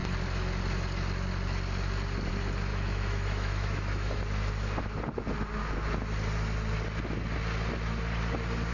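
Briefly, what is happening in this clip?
A road vehicle's engine and road noise heard from inside the cabin while driving.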